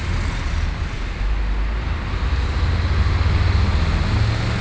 Cuihua Rd., Zuoying Dist. - Traffic Sound
The main road, Traffic Sound